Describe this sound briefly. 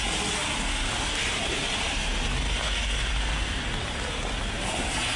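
Rainy city street ambience: a steady hiss of rain and wet traffic.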